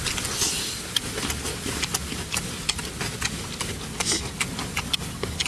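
Eating at close range: many small sharp clicks and crunches of food being chewed and handled, over a steady low rumble.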